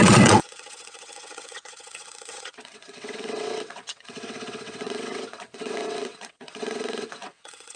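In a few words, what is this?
sewing machine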